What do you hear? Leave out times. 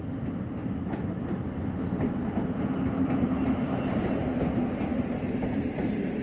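Passenger train headed by a diesel locomotive rumbling past.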